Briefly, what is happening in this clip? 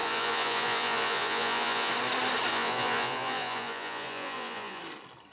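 Electric countertop blender running, blending boiled chickpeas, cream, olive oil, garlic and water into a thick hummus paste.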